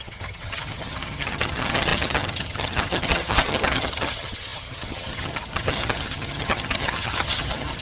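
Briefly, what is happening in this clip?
Mountain bike descending a forest trail at speed: tyres crackling over dry leaves and dirt, with a dense run of clicks and rattles. A heavy low rumble of wind buffets the camera microphone throughout.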